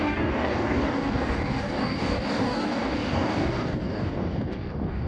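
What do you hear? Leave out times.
Jet airliner passing by.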